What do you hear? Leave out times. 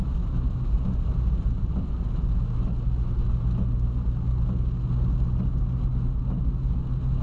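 Inside the cabin of a Volkswagen Polo sedan driving on a rain-soaked road: a steady low engine drone whose note shifts a few times, over a constant rush of tyre and water noise.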